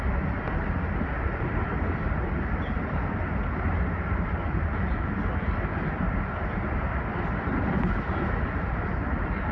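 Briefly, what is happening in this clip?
Steady running noise of an Amtrak Acela electric train: an even low rumble with a faint steady whine above it, unchanging throughout.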